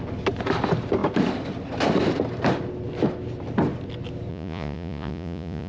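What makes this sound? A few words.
metal frame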